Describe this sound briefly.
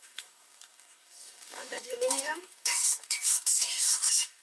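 Metal spatula scraping and clanking against a metal cooking pan, with hot oil sizzling.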